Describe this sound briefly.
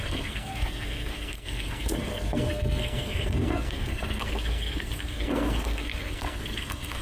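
Wet squelching and sloshing as a gloved hand works a whole chicken around in a beer, egg and flour marinade in a stainless steel bowl, with a few soft knocks against the bowl, over a steady hiss.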